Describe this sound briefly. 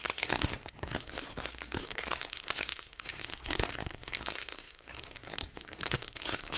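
Plastic wrapper of a Prinzen Rolle biscuit pack crinkled and squeezed in the hands close to the microphone, making a dense, unbroken run of sharp crackles.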